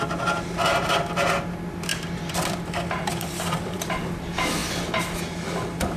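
Stainless steel sign elements sliding and scraping against a metal base plate and a level as they are positioned by hand, with scattered light clicks and knocks, over a steady low hum.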